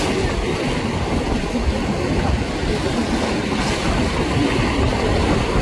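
Steady rush of wind and choppy water with a low rumble, as a center-console boat runs through the waves, throwing spray off its bow.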